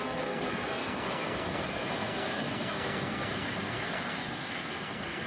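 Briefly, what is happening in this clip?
Diesel-electric locomotives working hard as they haul a loaded coal train up a grade, a steady heavy engine drone, with loaded coal wagons rolling past on the rails.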